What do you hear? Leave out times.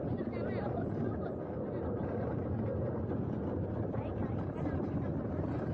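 Gravity luge carts rolling down a wet asphalt track: a steady, loud rumble of the wheels, mixed with wind buffeting the microphone.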